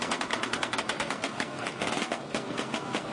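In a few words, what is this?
snowmobile engine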